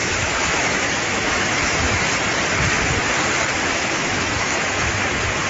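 Steady outdoor hiss of wind moving through the trees and bushes, with low rumbling from wind on the microphone.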